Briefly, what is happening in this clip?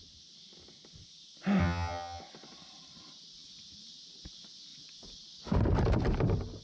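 A landed fish flopping around on the bottom of a boat.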